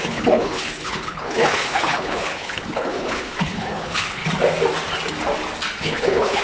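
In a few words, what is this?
footsteps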